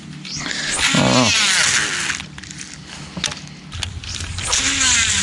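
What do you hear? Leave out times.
Fishing tackle being handled, with a few sharp clicks from the rod and reel.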